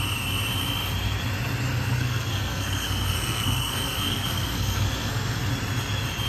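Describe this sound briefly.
Supercharged LS V8 in a Chevelle idling.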